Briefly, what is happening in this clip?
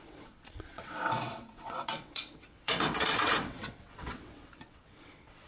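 Metal clanks and clinks of work at a hand-operated fly press: tongs and a hot iron bar knocking against the press tooling and fence as grooves are pressed into the bar's sides for a pineapple twist.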